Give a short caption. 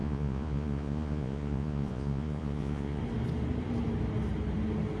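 Steady city street ambience: a continuous low hum of traffic and urban background noise.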